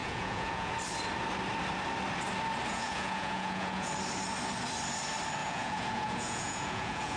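Passenger train running close past, its WCG-2 'Howler' DC electric banker locomotives passing at the rear with a steady howling tone over the rumble of wheels on rail. High wheel squeal comes and goes from about four seconds in.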